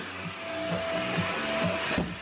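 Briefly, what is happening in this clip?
Canister vacuum cleaner running steadily with a constant whine as its hose nozzle is worked over a couch and up a wall.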